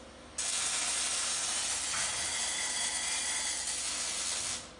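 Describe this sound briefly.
ABB industrial robot arc welding.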